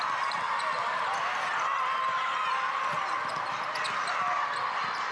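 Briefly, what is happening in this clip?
A crowd of young boys shouting and cheering all at once, a steady dense din of excited voices with no single speaker standing out.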